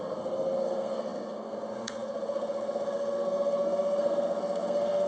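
Four-pole monopole energizer pulse motor running, its rotor turning a 400 W wind generator: a steady hum with a fast pulsing beat, its pitch slowly rising as it builds up speed. One sharp click about two seconds in.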